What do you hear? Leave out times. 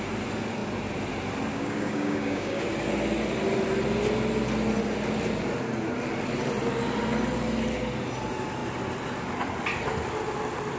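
Diesel engine of a Volvo FE 300 recycling truck pulling away.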